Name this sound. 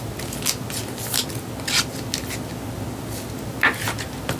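trading cards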